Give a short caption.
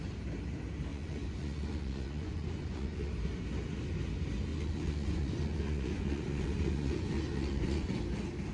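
Freight train flatcars loaded with military Humvees rolling past, steel wheels clattering on the rails.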